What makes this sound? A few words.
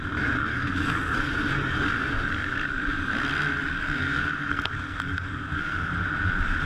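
dirt bike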